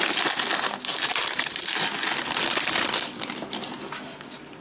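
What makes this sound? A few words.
foil wrapper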